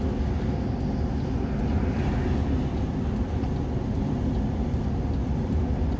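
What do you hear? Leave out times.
Steady engine and road noise inside a moving vehicle's cabin, with a low drone and a faint steady hum.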